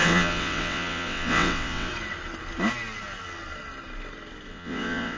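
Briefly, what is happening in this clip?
Dirt bike engine being ridden off-road, revving up and down through repeated throttle openings and closings.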